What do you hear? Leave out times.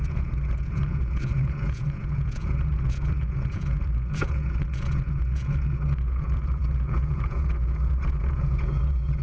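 Mountain bike being ridden on a trail, heard from a camera mounted on the bike: a loud steady low rumble of wind buffeting and rolling, with frequent sharp rattles and knocks as the bike jolts over the ground.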